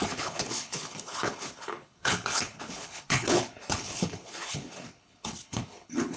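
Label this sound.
paper punch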